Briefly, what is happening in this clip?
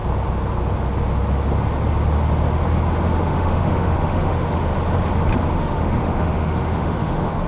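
Jeep engine idling.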